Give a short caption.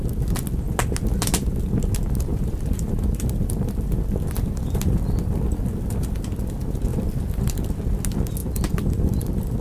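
Wood campfire crackling, with frequent sharp irregular pops, over a steady low rumble.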